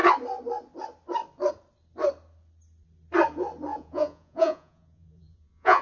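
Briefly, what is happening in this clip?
A dog barking in runs of several quick barks, with short pauses between the runs.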